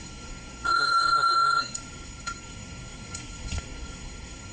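TI-99/4A power-up beep played by the Classic99 emulator as its title screen comes up: a single steady tone lasting about a second. A few faint clicks follow.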